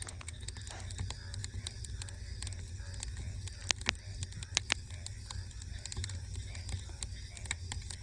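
Wood fire crackling, with many small sharp pops scattered throughout and a few louder ones about three and a half and four and a half seconds in, over a steady low rumble.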